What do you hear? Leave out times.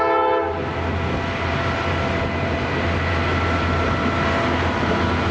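Nathan P3 air horn on a locomotive crane sounding two long blasts.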